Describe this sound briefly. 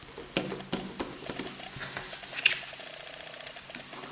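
Fingertips rubbing, tapping and scraping over a phone's screen protector while peeling its plastic backing film: irregular scratchy rustles and small sharp clicks.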